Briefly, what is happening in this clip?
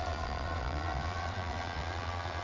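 Class 67 diesel locomotive's EMD two-stroke V12 engine running steadily.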